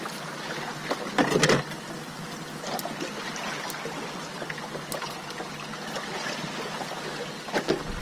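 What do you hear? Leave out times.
Steady wash of sea and light wind around a small open fishing boat.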